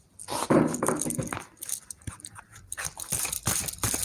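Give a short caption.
A deck of oracle cards being shuffled by hand.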